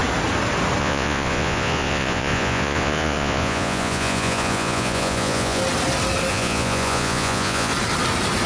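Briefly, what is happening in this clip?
Steady rush of running and splashing water from water-park attractions, echoing in a large indoor water-park hall.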